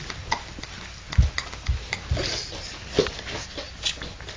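Belgian Shepherd puppies gnawing a large raw meaty bone: teeth clicking and scraping on the bone, with irregular dull knocks as it shifts, the loudest near the end.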